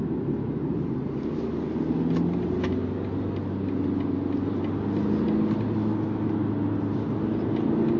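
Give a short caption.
Cabin sound of a BMW 220d Gran Coupe at motorway speed: a steady drone of road noise and the four-cylinder diesel.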